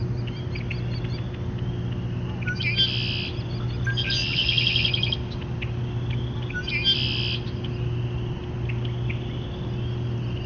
Greentree Park, Kirkwood, Missouri, USA - Greentree Park Red-winged Blackbirds
Sounds of spring with calls of red-winged blackbirds at dusk in this wetland park. Also the sounds of other birds, chorus frogs and power substation.